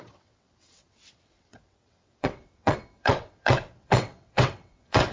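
A run of about eight sharp hammer taps, a little over two a second and starting about 2.5 s in, on a Stihl TS350 crankcase to drive the tight side of the case halves together over the crankshaft.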